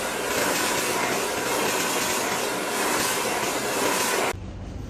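Handheld hair dryer blowing steadily with a rushing hiss, cutting off suddenly about four and a half seconds in.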